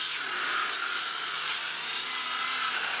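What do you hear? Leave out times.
Electric drill with a hole saw cutting round plugs out of a plywood board, in several runs.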